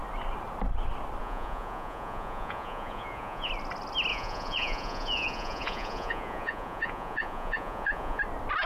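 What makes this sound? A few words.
turkey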